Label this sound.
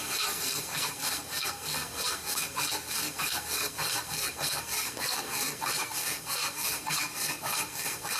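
hand saw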